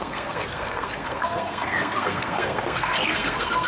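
Waterside ambience: water lapping and splashing, with faint short bird chirps scattered through it and a brief patter of small splashes near the end.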